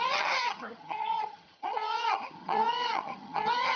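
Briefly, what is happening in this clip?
A newborn baby crying in short repeated wails, with a Siberian husky howling along.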